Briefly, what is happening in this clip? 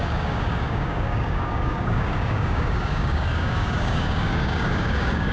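Car driving through town traffic: steady engine and road noise with a low rumble.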